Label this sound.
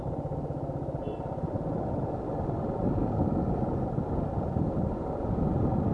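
motorcycle engine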